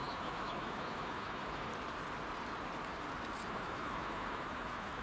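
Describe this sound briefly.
Steady high-pitched insect buzzing over an even low rumble from a distant approaching diesel train, with a few faint bird chirps.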